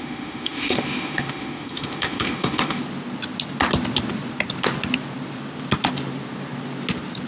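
Computer keyboard typing: a quick, irregular run of key clicks starting about a second in.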